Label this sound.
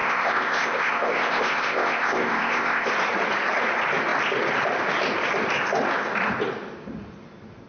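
audience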